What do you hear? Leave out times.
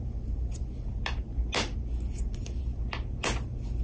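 Small disc magnets snapping together.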